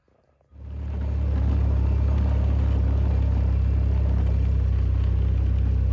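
A vehicle engine comes on about half a second in and then runs steadily at an even pitch with a deep hum.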